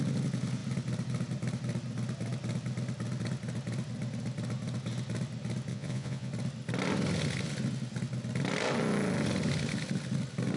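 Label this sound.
motorcycle engine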